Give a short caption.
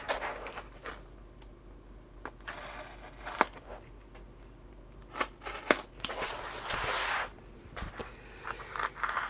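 Blue packing tape being slit with a craft knife and pulled off a foam-packed box: irregular tearing, scraping and crinkling in bursts.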